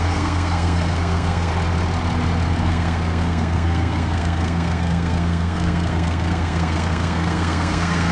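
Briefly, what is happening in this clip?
Heavy diesel engines running steadily: a Komatsu crawler dozer's engine while it pushes dirt.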